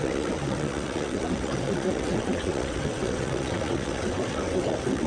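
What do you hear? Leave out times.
Aquarium filter running: a steady low bubbling and trickling of water in the tank.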